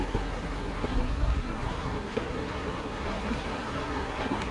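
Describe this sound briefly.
A 1948 0-4-0 saddle-tank steam locomotive working past with its train.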